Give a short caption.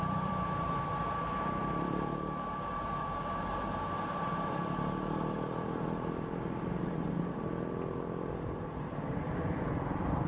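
Boeing 737-800's CFM56-7B turbofan engines at taxi power: a steady whine over a rumble.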